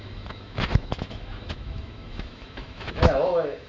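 Handling knocks and bumps as a hand-held camera is moved and set down, with a louder thump near the end followed by a moment of a man's voice.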